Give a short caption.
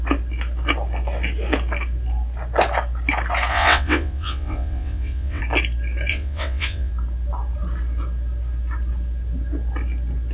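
Close-miked biting and chewing of a McDonald's burger: irregular crunches and mouth clicks.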